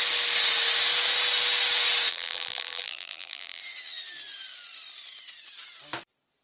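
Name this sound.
angle grinder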